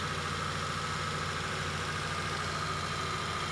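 Suzuki Carry Futura T120SS injection engine running steadily with a high, steady flute-like whistle, heard from beneath at the dented oil pan. The mechanic traces the whistle to the pan being dented inward against the oil pump's pickup, so it sounds as the pump sucks up oil.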